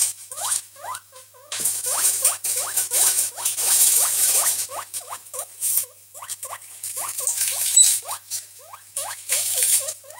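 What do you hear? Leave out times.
Guinea pig squeaking in quick runs of short, soft squeaks while it rustles and shuffles about, the rustling coming in bursts.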